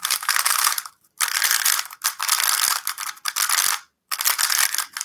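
A Cubicle GTS3 LM magnetic 3x3 speedcube being turned very fast in a speedsolve: dense runs of plastic clicking and clacking from the layers, broken by short pauses about one second and four seconds in.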